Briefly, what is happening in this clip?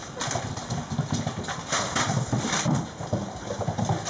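Young mastiff puppies' paws and claws pattering and clicking on a hard wooden floor: many small irregular taps as several puppies walk and scramble about.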